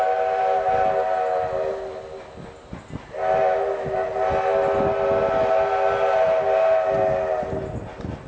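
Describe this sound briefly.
Steam locomotive whistle on a 2-8-0 blowing five long blasts, each a steady chord of several notes, separated by short gaps.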